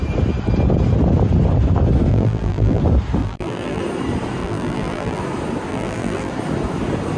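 Uneven low rumble of wind and handling noise on a handheld camera's microphone while walking outdoors. About three and a half seconds in it cuts abruptly to a steadier, quieter outdoor background hum.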